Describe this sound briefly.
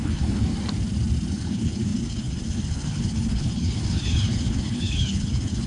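Outdoor ambience.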